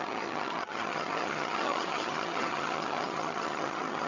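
A motor vehicle engine running steadily, with faint voices in the background.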